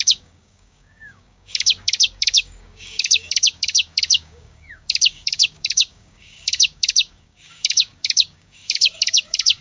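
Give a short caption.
Bar-winged prinia (ciblek) singing in full voice.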